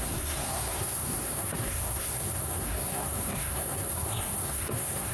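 Steady high-pitched insect chorus buzzing without a break, with three faint sharp clicks spaced through it.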